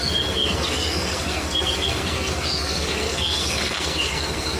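Several birds calling at once, overlapping short whistled chirps and quick up-and-down glides, over a steady low hum; a single sharp click about four seconds in.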